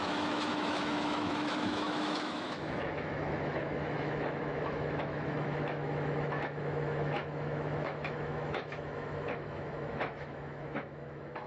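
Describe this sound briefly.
John Deere 6195R six-cylinder tractor working under load while pulling a plough through heavy soil: a steady engine drone in a dense noise, with many irregular clicks and knocks.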